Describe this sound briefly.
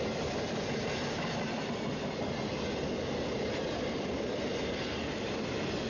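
Double-stack intermodal freight train rolling past close by: a steady, unbroken rumble and clatter of steel wheels on rail as container well cars go by one after another, with a wavering high ring over it.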